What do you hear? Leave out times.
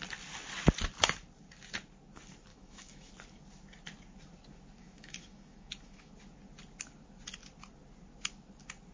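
Paper mailer envelope being crinkled and torn open: low handling thumps.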